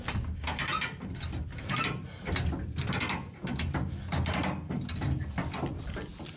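Ratchet chain binder being cranked, its pawl clicking in quick bursts, one burst with each stroke of the handle, about once a second. The binder is tightening a chain to pull the bush hog's bent deck back level.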